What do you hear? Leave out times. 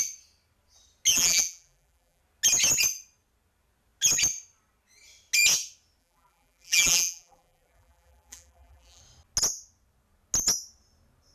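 Lovebird giving a long, fast, unbroken chattering trill.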